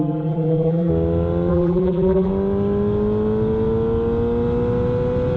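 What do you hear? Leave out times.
Yamaha R6 sport bike's inline-four engine at speed on a race track.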